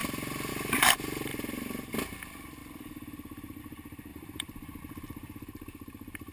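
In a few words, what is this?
ATV engine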